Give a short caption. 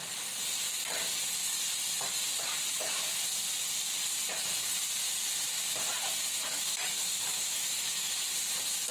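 Strips of beef chuck sizzling in a hot frying pan.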